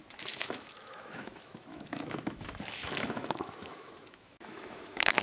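Plastic bubble wrap rustling and crinkling as it is unwrapped by hand, with irregular small crackles and a short burst of louder crackling near the end.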